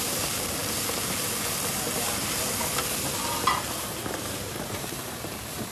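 Sliced rattan shoots sizzling as they stir-fry in a hot frying pan, with a steady hiss and the scrape and tap of a wooden spatula turning them; a sharper knock of the spatula on the pan about three and a half seconds in.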